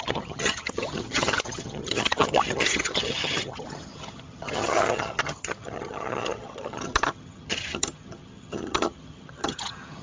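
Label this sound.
toy cars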